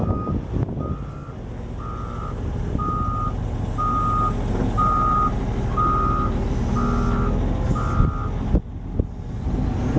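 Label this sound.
backup alarm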